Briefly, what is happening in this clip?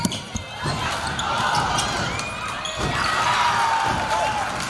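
Basketball game sounds on a hardwood gym court: a ball being dribbled and sneakers squeaking as players move, with voices calling out throughout.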